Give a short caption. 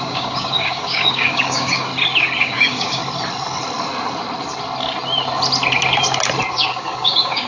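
A mixed chorus of wild birds singing and calling, with high chirps and fast chattering trills overlapping throughout.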